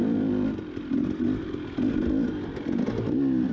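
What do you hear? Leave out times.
Enduro dirt bike engine revving up and down continuously as the throttle is worked over trail terrain.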